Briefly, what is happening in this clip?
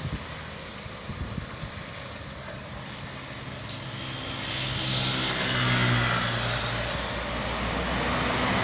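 Heavy diesel truck passing close by.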